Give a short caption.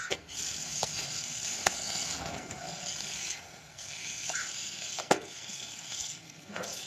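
Hands working a large ceramic wall tile into combed tile adhesive: rubbing on the tile in stretches, with two sharp knocks.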